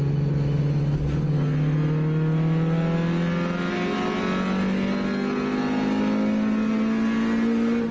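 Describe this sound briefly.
Opel Kadett race car's engine heard from inside the cabin at racing speed, its revs climbing and dropping sharply several times through gear changes and braking for corners, over steady road and tyre noise.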